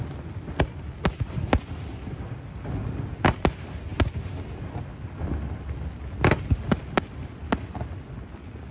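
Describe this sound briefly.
Aerial fireworks going off: a long run of sharp bangs at an uneven pace, some in quick clusters, over a steady low rumble.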